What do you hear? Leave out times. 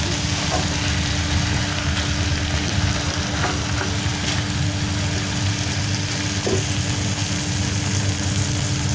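Cabbage, peas and tomato sizzling in a non-stick frying pan while being stirred with a wooden spatula, with steady hissing broken by scattered light taps and scrapes of the spatula against the pan.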